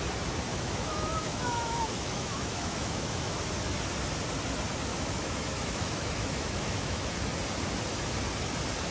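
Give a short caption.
Large waterfall in heavy flow: a loud, steady rush of water pouring over rock and crashing into the pool below.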